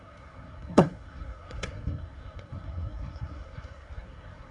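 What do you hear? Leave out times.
Cricket bat striking balls fed by a bowling machine.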